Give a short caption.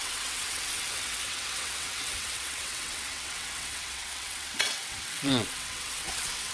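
Minced beef and vegetables sizzling steadily in a frying pan.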